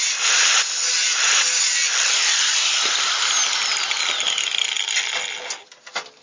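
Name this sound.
angle grinder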